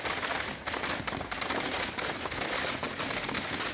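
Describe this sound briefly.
Firecrackers packed inside a burning Dussehra effigy going off in a rapid, continuous crackle of pops.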